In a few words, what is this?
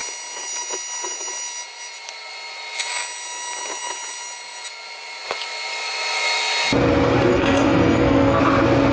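TIG welder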